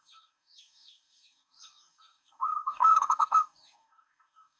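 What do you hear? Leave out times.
Zebra dove (perkutut) cooing.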